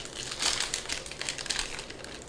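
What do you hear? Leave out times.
Foil trading-card pack wrapper crinkling and tearing as it is pulled open by hand: a few separate crackles.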